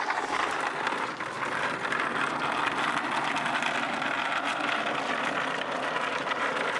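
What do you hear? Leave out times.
A homemade wooden boat towed on a rope behind a truck, scraping and rattling over the ground in a loud, steady, rough noise, with the vehicle's engine running.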